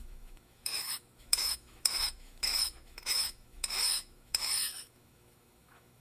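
Flat hand file scraping across the flattened steel tip of a drill bit being shaped into a marking knife: seven quick strokes, about one every two-thirds of a second, then it stops.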